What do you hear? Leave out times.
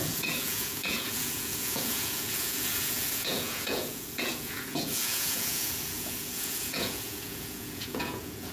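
Beef slices sizzling in a hot steel wok while a metal spatula stirs them.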